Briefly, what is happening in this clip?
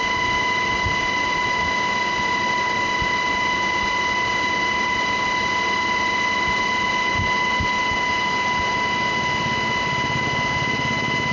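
UH-60 Black Hawk helicopter in flight, heard from inside the cabin with the door open: a steady high whine over an uneven low rumble of rotor and wind.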